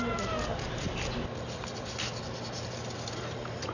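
A toothbrush scrubs leftover adhesive off a phone's midframe in a few faint scratchy strokes. A long, slightly falling pitched cry carries over the first second.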